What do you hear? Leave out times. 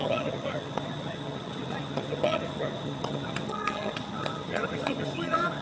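Indistinct voices of softball players and onlookers calling and chatting, over a steady high-pitched whine.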